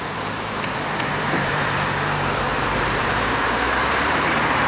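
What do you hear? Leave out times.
A road vehicle approaching, its engine hum and tyre noise growing steadily louder.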